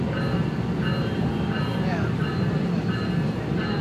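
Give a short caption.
SMART diesel multiple-unit passenger train heard from inside the cabin while running at speed: a steady, continuous rumble of the wheels and running gear on the track.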